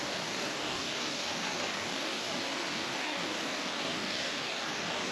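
Waterfall pouring steadily: a loud, even rush of falling water.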